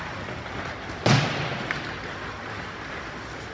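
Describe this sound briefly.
A few separate thuds and knocks that echo as in a large hall, over a steady background din.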